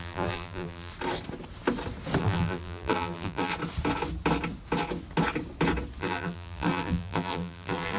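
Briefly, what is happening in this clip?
Irregular clicks, knocks and scraping of someone working inside a sailboat's cockpit locker, with tools and fittings rubbing against the fibreglass and wood panels.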